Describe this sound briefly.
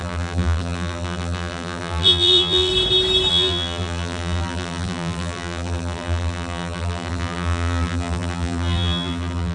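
A vehicle engine idles steadily amid street traffic.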